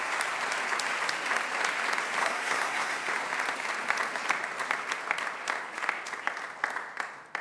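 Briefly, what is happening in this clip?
Audience applauding steadily.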